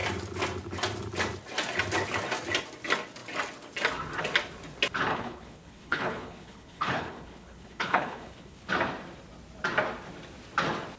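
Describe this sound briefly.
Plastic LEGO Technic feet of a gravity-driven passive walking linkage knocking on a sloping wooden board as it walks down.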